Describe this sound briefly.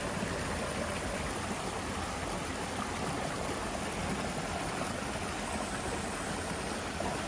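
Steady rush of a flowing river.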